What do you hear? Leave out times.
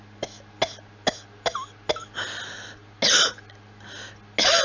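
A person's dry cough, coughing again and again: some single coughs, some quick runs of several, from an illness. A steady low hum runs underneath.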